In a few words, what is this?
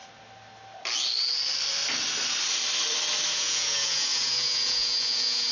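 angle grinder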